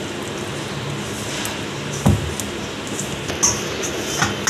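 A hand kneading soft flour dough in a stainless steel bowl: quiet squishing and rubbing, with a few short knocks against the bowl, twice near the end.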